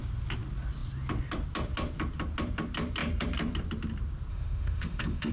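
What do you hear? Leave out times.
Rapid sharp metallic clicks and clacks from a tiller's PTO drive shaft yoke being worked and pushed onto the Kubota L2502's rear PTO splines.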